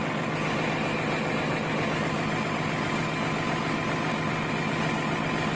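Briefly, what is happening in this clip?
Yanmar diesel generator engine running steadily, a loud, unchanging drone.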